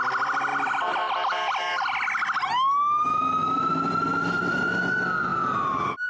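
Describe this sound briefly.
Ambulance siren switching between its modes.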